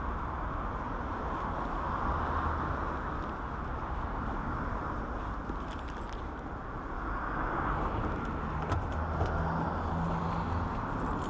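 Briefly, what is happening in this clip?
City street traffic: cars passing, the road noise swelling and fading several times over a steady low rumble. Keys jangle and small clicks of handling come and go.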